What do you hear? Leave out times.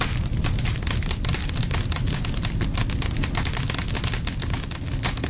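A fire crackling steadily: dense small snaps and pops over a low rumble.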